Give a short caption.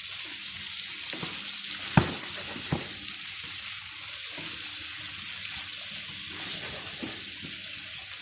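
Chopped bacon, onion and mushrooms sizzling in a frying pan as a steady hiss while they are stirred with a wooden spatula. A couple of sharp knocks of the spatula against the pan stand out late on.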